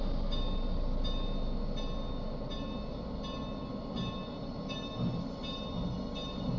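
Norfolk & Western No. 475, a 4-8-0 steam locomotive, moving slowly with a low steady rumble. A bell rings about one and a half times a second. The whole sound fades gradually.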